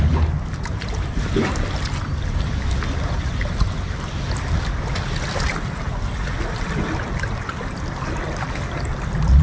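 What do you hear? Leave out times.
Fast-flowing river water rushing steadily.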